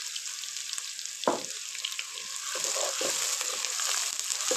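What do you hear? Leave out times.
Sliced onions frying in hot ghee in a nonstick pan: a steady, high sizzle. A wooden spatula scrapes and knocks against the pan now and then as the onions are stirred.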